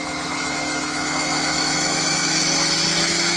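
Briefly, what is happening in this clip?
Single-seat gyroplane's engine and pusher propeller running as it rolls down the runway, growing steadily louder as it approaches.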